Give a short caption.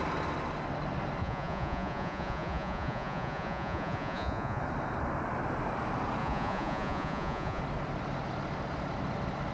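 Heavy truck's diesel engine running close by, steady.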